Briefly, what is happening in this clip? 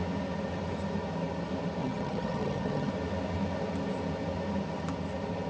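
A stainless steel pot of chicken and shiitake mushroom soup at a full boil on an induction cooktop, a steady low bubbling noise. A few light clinks come from the metal ladle touching the pot as the foam is skimmed.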